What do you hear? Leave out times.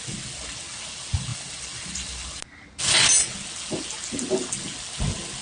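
Metal spoon scraping and clinking against a kadai while diced potatoes and onions are stirred in hot oil.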